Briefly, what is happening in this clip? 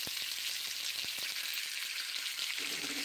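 Pieces of raw pork sizzling steadily in hot olive oil in a nonstick frying pan, with scattered sharp pops throughout.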